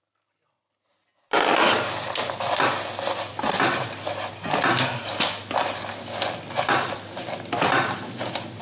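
Popcorn being stirred into caramel in a stainless steel saucepan with a silicone spatula: rustling, scraping strokes about twice a second, starting about one and a half seconds in.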